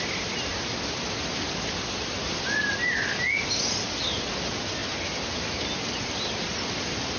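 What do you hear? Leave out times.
A steady hiss of falling water.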